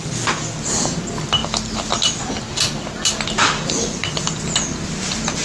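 Light, irregular clicks and clinks of metal motorcycle engine parts being handled by hand: a Yamaha R15 engine side cover with its bearing being turned and fitted, with a few sharper clinks of metal on metal.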